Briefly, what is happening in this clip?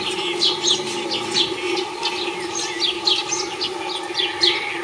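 European goldfinch twittering: a rapid, continuous run of short, high chirps. A steady low hum runs underneath.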